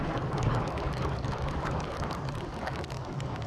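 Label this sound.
ocean surf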